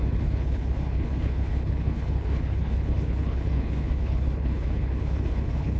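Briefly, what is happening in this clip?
Semi truck's diesel engine idling, a steady low hum heard inside the cab while the truck stands still.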